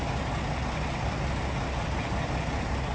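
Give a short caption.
Heavy diesel truck engine running steadily as the crane works.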